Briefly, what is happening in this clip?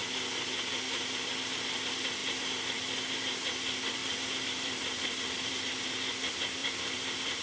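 Ninja blender motor running steadily with a constant hum, blending pancake batter in its single-serve cup.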